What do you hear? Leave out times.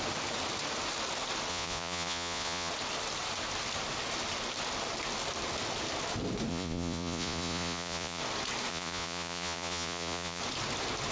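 Heavy rain pouring steadily onto roofs, pavement and foliage, with low rumbles of thunder.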